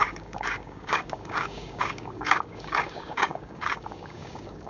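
Hand pepper mill being twisted over the pot, grinding pepper in short crunchy rasps about twice a second, stopping about four seconds in.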